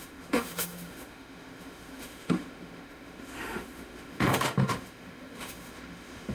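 Bread machine's metal bread pan and its wire handle knocking and clanking against the machine as the pan is worked loose and lifted out. A few sharp knocks, the loudest a close pair about four and a half seconds in.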